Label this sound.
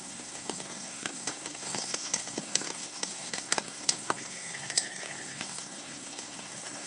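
twigs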